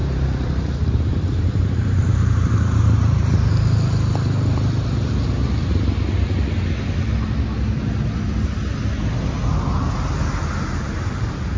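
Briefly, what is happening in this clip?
Toyota Corolla GLI 1.6 driving on a wet road, its engine running and its tyres hissing through the water.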